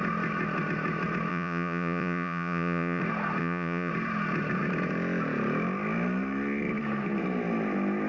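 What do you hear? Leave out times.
Motorcycle engine running steadily as the bike carries two riders off along a forest track.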